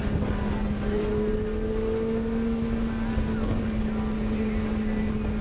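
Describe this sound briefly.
Motorcycle engine running steadily at cruising speed, heard from the bike itself as one steady drone.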